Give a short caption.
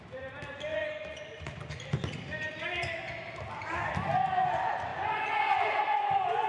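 Voices calling and shouting in a large, echoing sports hall, with the repeated knocks of a futsal ball being kicked and bouncing on the hard court.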